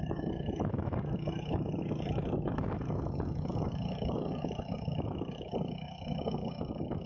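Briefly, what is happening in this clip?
Honda 125 motorcycle's single-cylinder four-stroke engine running steadily under load, its rear wheel driving a water pump that draws from a well.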